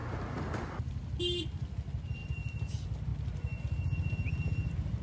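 Rented scooter on the move: a steady low engine and road rumble with a fast pulsing, and wind hiss on the microphone that drops away about a second in. A short beep sounds about one and a half seconds in.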